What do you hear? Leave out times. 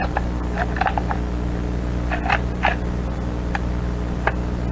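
Scattered light clicks and taps of an AKM rifle's metal parts as it is handled, over a steady low hum.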